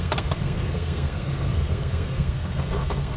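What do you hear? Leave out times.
Steady low rumble of air rushing past a glider's cockpit canopy in flight, with scattered short clicks and rattles.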